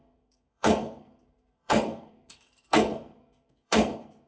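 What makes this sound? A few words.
pistol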